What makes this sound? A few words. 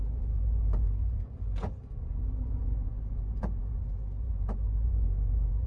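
vehicle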